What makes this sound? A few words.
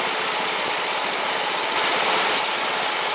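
tractor engine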